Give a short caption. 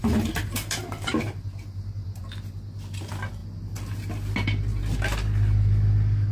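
Scattered clinks and knocks of objects being handled.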